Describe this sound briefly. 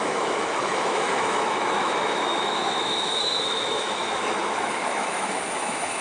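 ScotRail Class 380 Siemens Desiro electric multiple unit running in and slowing for the station.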